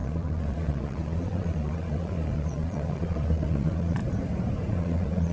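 A Boeing 737 airliner's jet engines heard from a distance as a steady low rumble while it rolls out on the runway just after touchdown.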